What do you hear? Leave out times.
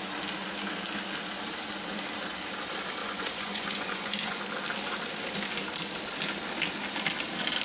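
Model Schöma wood-gas locomotive and its log wagons running along the track: a steady hissing running noise with a low hum and scattered small clicks, growing a little louder as the train comes closer.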